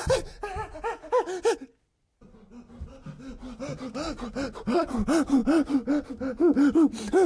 Male screaming very close to the mic
Own personal scream I did for my movie Rain Machine
It's magical to add secretly your own voice to an actor
crazy, falling, pain, yell